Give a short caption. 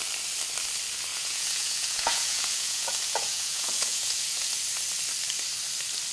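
Squid rings and tentacles searing in oil in a very hot carbon-steel wok: a steady, loud sizzle, with a few sharp pops and clicks.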